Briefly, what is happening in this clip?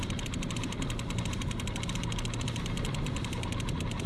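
Small outboard motor running steadily at idle, with fine fast clicking from the conventional trolling reel as a hooked fish is played.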